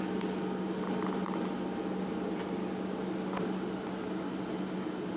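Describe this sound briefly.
Light clicks and taps from hands working a Bluetooth selfie stick.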